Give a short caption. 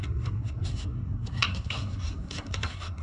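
Hand scraping with a metal scraper blade along the steel edge of a tiller's chain-drive gearbox housing.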